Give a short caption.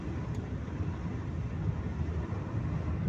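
Steady low rumble of a car driving along a highway, its engine and tyres heard from inside the cabin.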